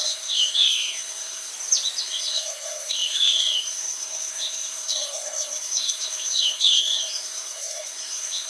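Natural ambience of insects and birds: an insect keeps up a steady, fast-pulsed high trill while a bird gives clusters of short chirps every few seconds, mixed with faint lower notes.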